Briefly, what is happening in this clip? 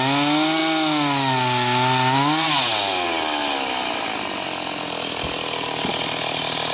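Stihl 028 two-stroke chainsaw cutting through a log, its engine pitch dropping again and again under load and climbing back as the chain bites and frees.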